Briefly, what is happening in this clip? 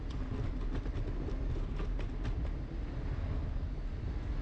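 Steady rumble of wind and road noise from riding along city streets.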